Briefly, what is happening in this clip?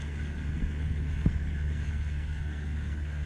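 Boat motor running at a steady speed: a constant low drone, with wind and water noise on the microphone.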